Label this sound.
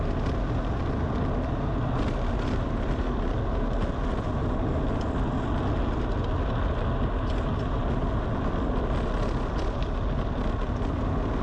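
wind noise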